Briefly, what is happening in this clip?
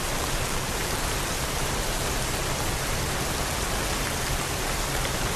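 Steady, even rain-like hiss forming the sound bed of a subliminal affirmation track, with low steady tones underneath.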